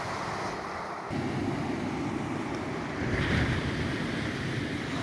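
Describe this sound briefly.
Small waves breaking and surf washing over a shingle beach, the noise swelling and fading with each wave.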